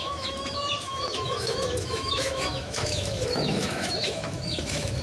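Birds chirping and calling, many short chirps over a steady held note.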